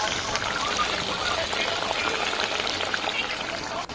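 Pieces of fish shallow-frying in hot oil in a kadai: a steady sizzle with fine crackling. It dips out briefly near the end.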